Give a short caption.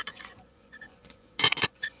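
Metal spoon stirring and scraping plaster of Paris in a glass dish, with sharp clinks of metal on glass.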